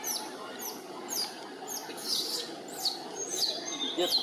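Baby long-tailed macaque crying: a run of shrill, falling squeals, about two a second, growing louder toward the end.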